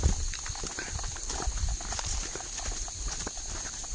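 Footsteps on a leaf-strewn forest path, irregular crunching and scuffing of dry leaves underfoot, over a steady high-pitched drone of insects.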